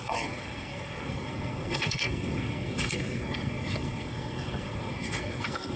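Light clicks and taps as steel combination squares and thin wooden strips are set down and shifted on an MDF board, about eight scattered taps, the loudest a quick double click about two seconds in. A low steady rumble lies underneath.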